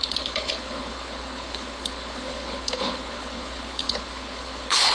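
Clicks from a computer mouse and keyboard: a quick run of several clicks at the start, then single clicks spaced a second or so apart. A short rush of breath-like noise comes near the end.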